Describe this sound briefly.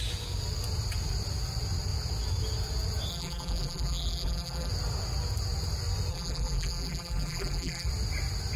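A steady, high-pitched drone of insects, with a low rumble underneath.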